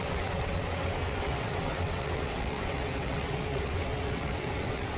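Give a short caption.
Ford F-350 Super Duty's 6.2-litre gasoline V8 idling steadily.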